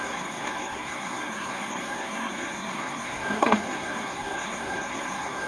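Steady background hiss with a faint high tone pulsing several times a second, and one brief faint sound a little past halfway.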